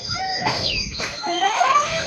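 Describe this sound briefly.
A dense chorus of birds chirping and calling in trees, many short overlapping calls sliding up and down in pitch.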